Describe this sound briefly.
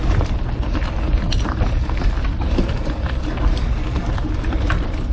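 Mountain bike rolling along a gravel trail: tyres crunching over stones and the bike rattling, with many small clicks and knocks over a steady low rumble.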